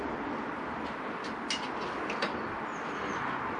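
Scattered light clicks from hand tools as a motorcycle clip-on handlebar clamp bolt is run up to touch, over a steady background hiss.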